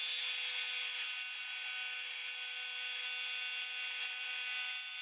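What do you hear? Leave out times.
TIG welding arc running with a steady buzzing hiss as filler wire is fed into a ground-out crack in a Volkswagen 1.9 diesel's aluminium cylinder head.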